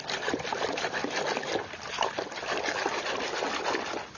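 Muddy, foamy water sloshing and splashing in a basin as a hand scrubs a toy under the surface, with many small irregular splashes. The splashing dies down near the end.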